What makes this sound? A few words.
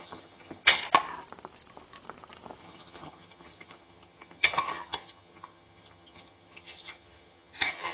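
simmering broth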